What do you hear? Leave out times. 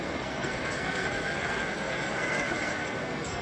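Model trains running on an exhibition layout: a steady rolling noise with a faint, thin whine above it.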